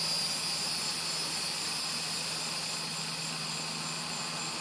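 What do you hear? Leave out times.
Steady, high-pitched chorus of insects trilling.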